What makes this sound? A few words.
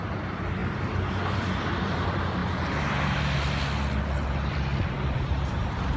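engine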